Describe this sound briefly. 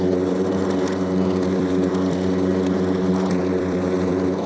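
Makita cordless battery lawnmower running, its blade motor giving a steady, even hum while it mulches grass.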